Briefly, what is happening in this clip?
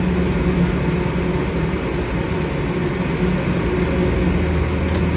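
Steady engine and road rumble of a car driving on a highway, heard from inside the cabin.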